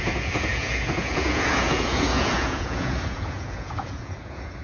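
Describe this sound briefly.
Nankai 12000-series "Southern Premium" limited-express electric train passing close by, with a low rumble and clattering wheels.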